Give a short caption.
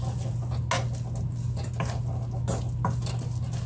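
Bean sprouts, onion and carrot sizzling as they are stir-fried in a pan and turned with a wooden spoon.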